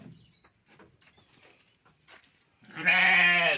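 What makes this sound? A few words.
goat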